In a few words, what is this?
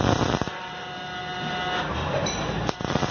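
welding arc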